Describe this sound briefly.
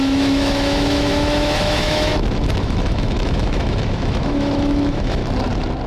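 Ford Mustang race car's engine at racing speed, heard from inside the cabin.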